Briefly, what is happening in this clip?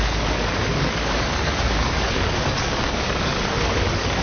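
Steady rain hissing and splashing on wet street pavement.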